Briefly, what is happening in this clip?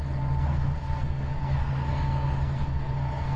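Diesel locomotive running steadily under way, heard from the cab: a deep, even engine hum with rail noise, and a thin whine that rises slowly in pitch as the train gathers speed.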